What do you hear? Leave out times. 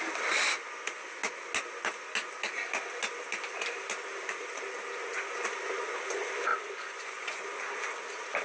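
Open wood fire burning under kettles in a floor fire pit: a steady hiss with irregular sharp crackles.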